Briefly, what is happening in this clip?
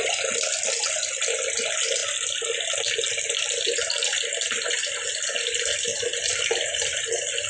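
Water pouring in thin streams from pot to pot in a tiered pot fountain, splashing steadily into the pools of water below.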